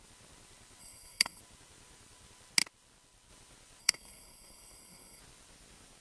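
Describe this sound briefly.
Five single clicks of a computer mouse button, sharp and short and unevenly spaced, over a faint steady hiss.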